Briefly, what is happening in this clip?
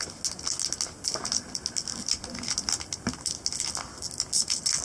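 Foil trading-card packet crinkling and crackling in the fingers as it is worked open, with irregular crisp crackles throughout.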